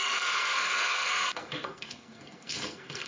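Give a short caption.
Clicks, knocks and rattles of screws and plastic panels as a coffee machine's housing is taken apart.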